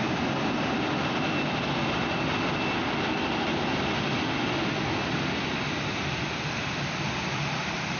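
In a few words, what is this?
jet airliner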